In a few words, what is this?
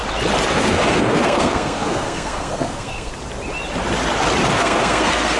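water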